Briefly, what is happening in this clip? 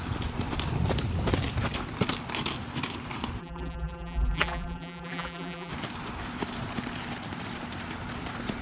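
Horses' hoofbeats on the sand footing of a show arena: a run of irregular soft thuds as several horses pass.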